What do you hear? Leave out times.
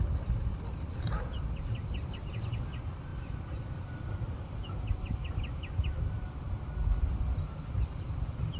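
Rural outdoor ambience: a steady low rumble.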